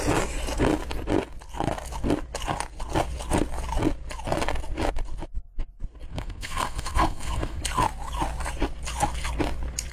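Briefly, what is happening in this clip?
Frost-covered freezer ice slabs being bitten and chewed.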